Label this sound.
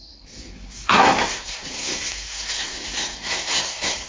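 glue brush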